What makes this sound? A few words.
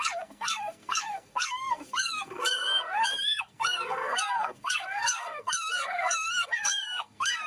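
puppy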